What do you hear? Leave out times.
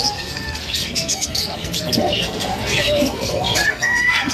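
Many caged birds calling at once: a dense twittering of high chirps over many short, lower, arching calls such as coos.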